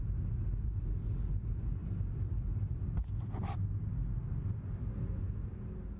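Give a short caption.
Car engines revving.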